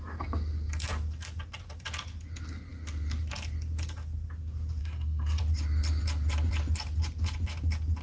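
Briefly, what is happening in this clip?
Light metallic clicks and taps of brass garden hose fittings being handled and threaded together by hand.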